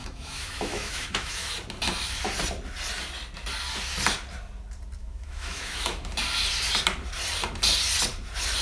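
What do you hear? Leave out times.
Low-angle hand plane cutting thin shavings from a softwood board: repeated swishing strokes of the iron slicing wood and the sole sliding on the board.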